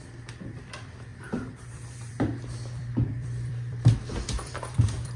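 Footsteps climbing hardwood stairs, a thump about every second, the loudest about four seconds in, over a steady low hum.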